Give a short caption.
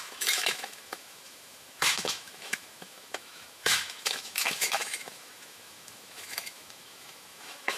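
A series of about twenty sharp cracks and knocks at irregular intervals, some in quick clusters.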